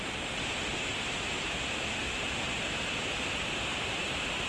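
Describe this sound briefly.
Whitewater rapids of a creek running high.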